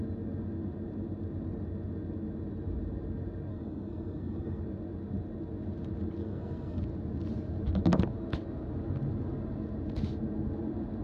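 Norfolk Southern oil train of tank cars rolling past, a steady low rumble, with a short burst of sharp metallic clanks about seven and a half seconds in and a brief high scrape about two seconds later.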